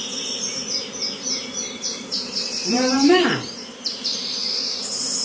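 A swarm of honeybees buzzing with a steady low hum as it settles into a bait box, with a series of high, quick chirps over it in the first half and again near the end.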